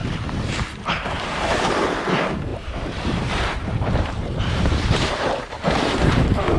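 Skis hissing and scraping over snow, swelling and easing in repeated surges as the skier turns, with wind buffeting the microphone.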